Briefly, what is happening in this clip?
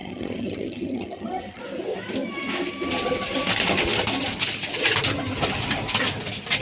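Several domestic pigeons cooing in a small enclosed loft, a continuous low murmur of calls.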